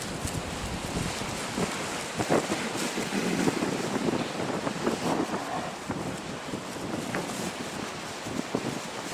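Wind buffeting the camera's microphone in uneven gusts, stronger in the middle, over the wash of waves on choppy sea.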